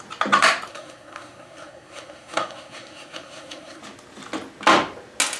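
Scattered clicks, taps and scrapes of a screwdriver and hands working on a plastic gate-opener housing, with a louder sharp knock about four and a half seconds in.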